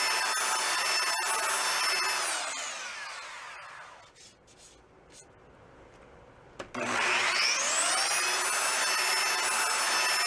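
Handheld electric belt sander running against the painted wooden shell of a 1936 Slingerland snare drum, sanding the old paint down to the wood. About two and a half seconds in it is switched off and winds down, with a few faint clicks in the quiet. About six and a half seconds in it is switched on again, spins up and goes back to steady sanding.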